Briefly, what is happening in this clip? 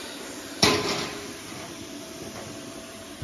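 Sharp metallic clanks and taps of plasma-cut metal flange pieces and steel pliers against a steel workbench, several ringing briefly.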